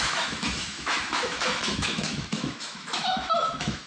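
Labrador Retriever puppies' claws clicking and tapping on a hard floor as they scamper around. About three and a half seconds in comes one short, high puppy cry with a slightly falling pitch.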